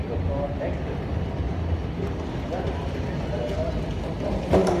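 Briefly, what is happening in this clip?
Terminal moving walkway running with a steady low rumble under faint, distant voices.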